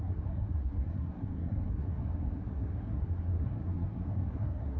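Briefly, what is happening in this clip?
Lamborghini Huracán's V10 and road noise heard inside the cabin while driving along: a steady low rumble with no revving.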